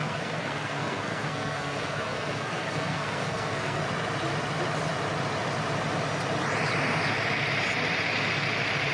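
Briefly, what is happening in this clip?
New Holland tractor engine running steadily while the tractor pulls a plough along the furrow.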